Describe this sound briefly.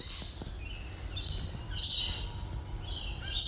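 Many small birds chirping and twittering in overlapping waves, over a faint low rumble.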